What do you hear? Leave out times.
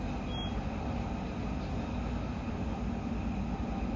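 Onboard running sound of a JR East 209 series electric train, heard inside motor car MoHa 209-1004 while under way: steady rolling and rumble with a low hum and thin high whining tones from the drive.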